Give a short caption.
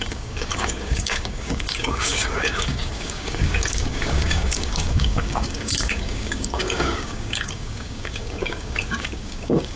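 Close-miked chewing and crunching of chocolate-covered potato chips.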